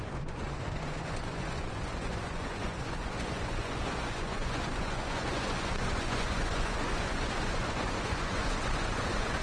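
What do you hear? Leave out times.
Heavy wind noise rushing over the microphone of a moving Vespa GTS scooter, with its single-cylinder engine running low underneath.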